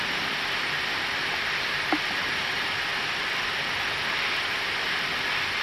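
Steady, even hiss of an Airbus A319 cockpit as the jet taxis on idle engines, with one faint click about two seconds in.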